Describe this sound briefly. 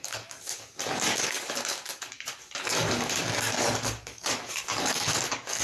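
Crinkling plastic wrapper of a disposable face mask being pulled open and handled, in several bursts of rustling.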